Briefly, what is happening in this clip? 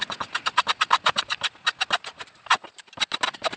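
Hand plane shaving a hardwood board in rapid repeated strokes.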